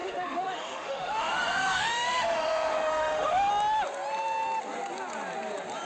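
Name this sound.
crowd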